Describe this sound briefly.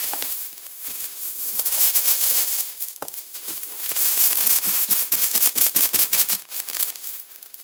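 Thin clear plastic packaging bags crinkling and rustling as hands pull and handle them around product boxes.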